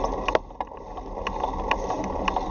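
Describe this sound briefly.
A bicycle rolling along sidewalk pavement: a steady rumble of tyres and riding vibration with many small rattles and clicks over the bumps.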